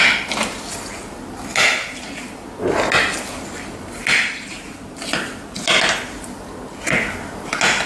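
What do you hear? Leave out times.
Metal spoon stirring and folding crushed Oreo cookies into soft ice cream in a glass container.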